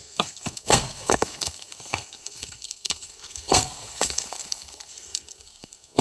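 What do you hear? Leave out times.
An axe chopping into a dry, dead tree stump, with the wood cracking as it splinters.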